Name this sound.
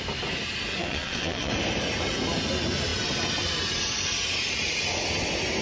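steam locomotive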